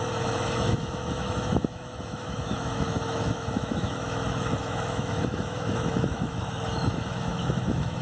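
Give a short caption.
Engine of a floating weed-clearing tractor running steadily as it drives its paddle wheels through the water, with churning water beneath the engine note.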